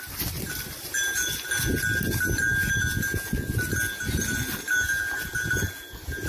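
A flock of sheep grazing and moving, with a bell among them ringing on and off in a thin, high tinkle over low rustling and thumps on the ground.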